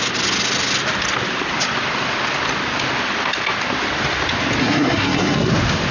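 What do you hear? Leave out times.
Sandpaper rubbed back and forth by hand over the hardened glue on a repaired racket frame: a run of rasping sanding strokes with many brief pauses.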